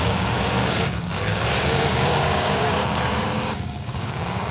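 Demolition derby cars' engines running loudly, with wavering revs in the middle.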